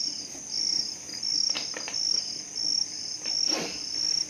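Insect chirping steadily in the background, short high chirps repeating about twice a second, with a brief rustle about three-quarters of the way through.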